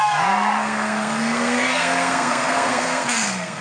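Off-road jeep engine revving hard under full throttle while the jeep is stuck in a mud hole. The revs sag and climb back up twice, once just after the start and again near the end.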